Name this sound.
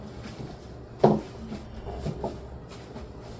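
handling noise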